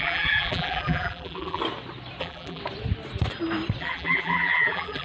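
A rooster crowing, twice, with a few sharp knocks in between, the loudest about three and a half seconds in.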